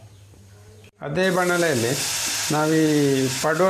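Snake gourd pulp sizzling as it fries in oil in a pan, starting about a second in, with a voice holding long notes over it.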